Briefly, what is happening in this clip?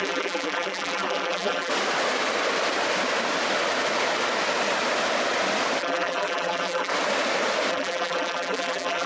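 Shallow river rushing over rocks, water spilling in a small cascade over a stone: a steady, even rush of splashing water that never lets up.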